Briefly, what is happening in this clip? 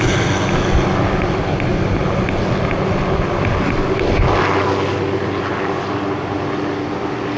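Helicopter flying off with a slung load.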